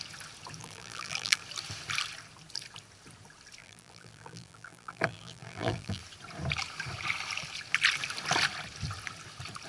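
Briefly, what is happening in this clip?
Kayak paddle strokes through calm sea water: blades dipping and pulling, with irregular splashes and drips running off the blades.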